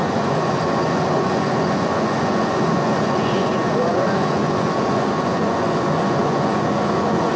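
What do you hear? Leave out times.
CO2 laser engraver running steadily while it rasters a photo into wood: an even mechanical hum from the machine, with no clear strokes or changes.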